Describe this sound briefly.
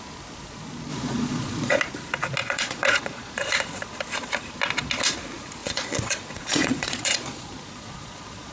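Hands handling a KATO Power Pack Hyper DX controller and its cords: a string of plastic clicks, knocks and rustles as the adapter plug and connectors are fitted.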